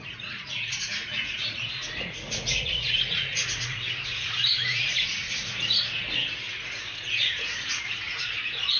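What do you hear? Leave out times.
A flock of budgerigars chattering, with many quick high chirps overlapping without a break.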